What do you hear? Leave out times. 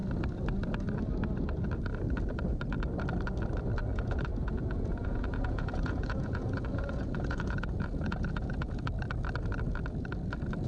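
Detroit Electric Rebel Wagon fat-tyre electric cargo bike riding over bumpy lawn: a steady rumble full of small rattling knocks.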